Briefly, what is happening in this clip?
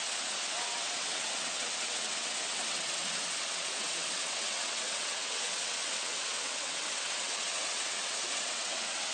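Small waterfall cascading down a rock face into a pool: a loud, steady rush of falling water.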